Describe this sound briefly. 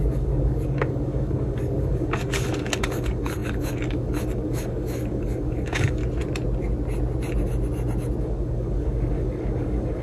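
Graphite pencil sketching on paper: irregular short scratchy strokes, over a steady low hum.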